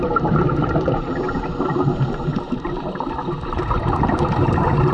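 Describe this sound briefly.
Underwater sound of scuba diving: a muffled, gurgling rumble of regulator bubbles and water noise against the camera housing, swelling and fading with the divers' breaths.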